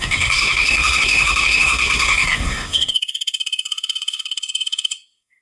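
Flameback woodpecker calls: a loud, rapid rattling call lasting about two and a half seconds, then after a brief break a higher, quieter fast trill that stops about five seconds in.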